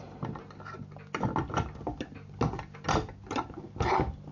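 A steel G-clamp being unscrewed by its sliding T-bar handle, giving irregular ratcheting clicks and clinks of metal on metal as the screw is backed off.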